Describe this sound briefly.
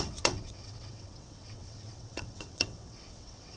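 Mallet tapping the seized stud on the change-gear bracket (banjo) of an old South Bend lathe to drive it out.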